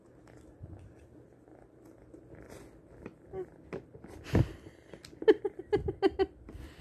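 Kitten pawing at the lid of a clear plastic food container, its paws and claws knocking and clicking on the plastic: a loud knock about four and a half seconds in, then a quick run of sharp clicks about a second later.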